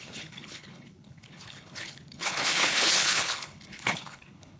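Gift wrap and tissue paper rustling and crinkling as a cat pushes into a pile of it, loudest in a burst of about a second midway, with a shorter rustle near the end.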